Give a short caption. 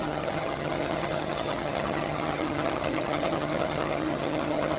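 Sonalika 750 tractor's diesel engine running steadily under load, driving a chain trencher that digs a pipeline trench through the soil, with a fast continuous rattle from the digging machinery.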